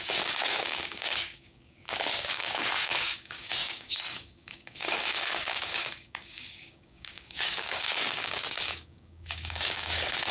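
Small clear plastic bags of diamond-painting rhinestones crinkling as they are handled one after another, in repeated bursts of a second or so with short pauses between.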